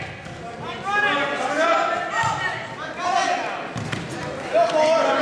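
Indistinct shouted voices echoing in a large gymnasium, with a few dull thuds scattered through.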